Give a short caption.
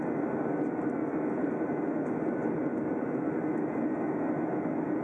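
Boeing 737 cabin noise in flight, heard from a window seat beside the CFM56 turbofan engine: a loud, unbroken rush of engine and airflow with a few faint steady hums in it.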